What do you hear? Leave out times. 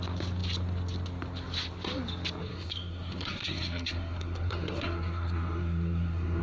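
Tennis ball struck by racquets during a rally.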